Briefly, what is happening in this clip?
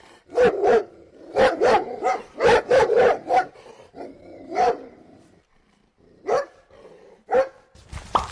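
Dog barking in quick runs of short barks.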